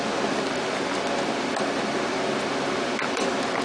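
A few small sharp clicks from cables and connectors being handled at a CNC stepper driver board, over a steady hum.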